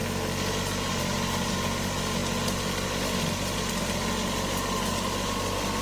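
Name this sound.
tractor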